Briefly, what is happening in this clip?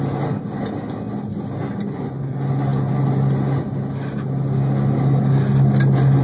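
Metal spoon clinking and scraping in a ceramic cereal bowl as cereal is eaten, over a steady low hum inside a moving gondola cabin.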